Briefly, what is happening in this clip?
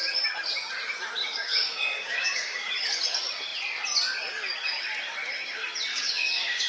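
White-rumped shamas singing, several at once: a dense, unbroken tangle of overlapping whistles, trills and chatters with no pauses.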